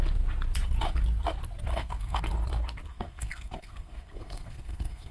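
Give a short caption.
Close-miked chewing of a mouthful of food: many crisp, irregular crunches and wet mouth clicks over a low rumble, in bursts that thicken and thin as she eats.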